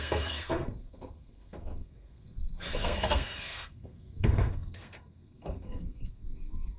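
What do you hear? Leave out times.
Cordless drill boring holes through black inch poly pipe, running in four short bursts of whine.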